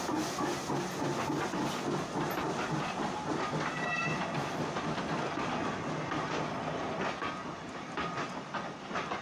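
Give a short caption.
Steam locomotive passing close by.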